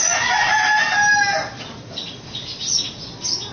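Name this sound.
rooster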